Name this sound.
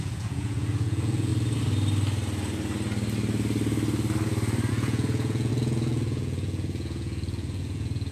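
engine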